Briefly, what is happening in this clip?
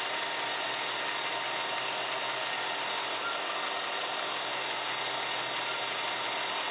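Metal lathe running steadily with a large faceplate spinning, giving a continuous hum with several steady tones, while a facing cut is taken on the side flange of a connecting rod's big end.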